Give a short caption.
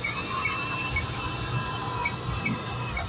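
Small electric motors of a Huina RC excavator whining steadily as the machine works.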